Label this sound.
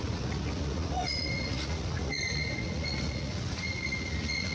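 outdoor ambience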